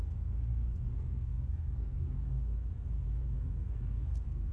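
Steady low rumble of a car's engine and road noise inside the cabin while driving slowly in heavy traffic.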